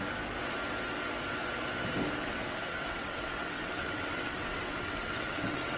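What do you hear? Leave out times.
Steady whoosh and hum of a running motor-driven blower with a thin high whine over it.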